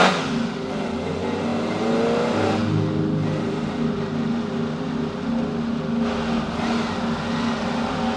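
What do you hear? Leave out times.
Peugeot 205 XS's carburetted four-cylinder engine pulling under acceleration, its revs climbing several times between stretches of steady running.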